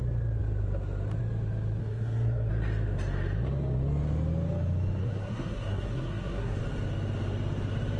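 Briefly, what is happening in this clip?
Touring motorcycle engine running under way, its pitch rising and falling over and over as the bike speeds up, slows and changes gear, over a steady rush of road and wind noise.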